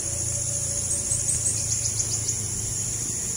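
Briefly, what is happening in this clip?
Steady high-pitched chorus of insects (crickets or cicadas).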